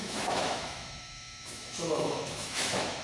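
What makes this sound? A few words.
man's voice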